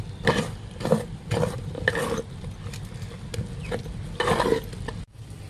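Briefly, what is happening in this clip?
A metal spoon stirring millet dosa batter in a metal pot, with irregular scrapes and clinks against the pot.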